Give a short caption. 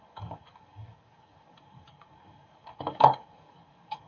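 Scattered light clicks and taps from handling a plastic bottle and a hot glue gun.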